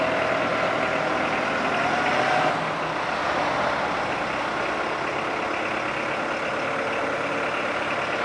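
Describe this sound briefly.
Forklift engine running while the paper roll clamp attachment is worked, rotating the clamp arms.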